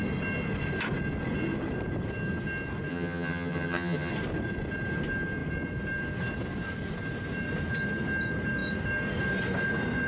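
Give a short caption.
Grain hopper wagons of a long freight train rolling past close by.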